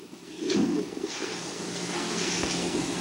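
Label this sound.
noise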